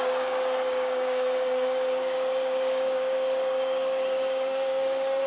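A football commentator's long, drawn-out goal shout, "Goooool", held on one steady note for about six seconds over the crowd noise. It marks a goal just scored, and the pitch lifts slightly before the call breaks off near the end.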